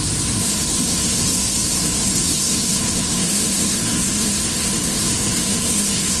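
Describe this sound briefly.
Steady hiss of paint being sprayed onto a motorcycle engine cover, with a steady low hum underneath.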